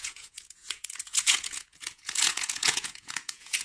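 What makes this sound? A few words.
card pack wrapper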